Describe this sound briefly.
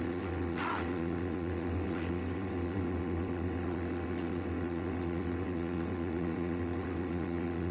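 Steady electrical mains hum, a stack of even tones, with a few short, scattered knocks and clicks.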